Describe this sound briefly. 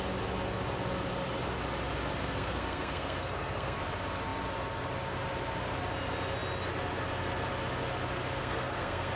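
Train running on rails.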